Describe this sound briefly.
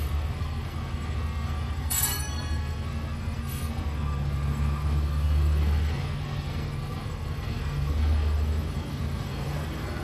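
Diesel tanker truck engines running with a steady low rumble.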